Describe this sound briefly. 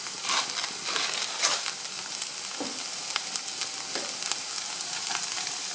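Diced onions frying in olive oil in a skillet: a steady sizzle with scattered crackles and pops.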